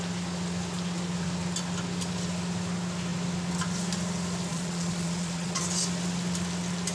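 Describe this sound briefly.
Jackfruit pieces sizzling in hot oil and masala in an iron kadhai as they are stirred with a metal spatula, the spatula knocking against the pan now and then. A steady low hum runs underneath.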